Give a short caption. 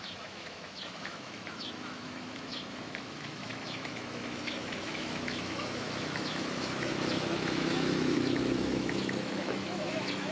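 A large crowd walking together outdoors: scattered footsteps and shuffling over a steady hiss.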